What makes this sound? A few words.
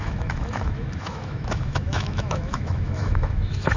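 cricket bat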